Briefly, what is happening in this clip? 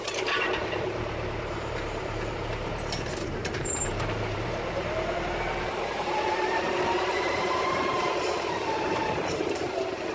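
John Deere 6320 tractor's diesel engine running while carrying bales, its pitch rising and falling as the revs change, heard from the driver's seat.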